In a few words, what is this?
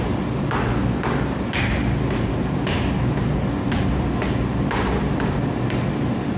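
punching pad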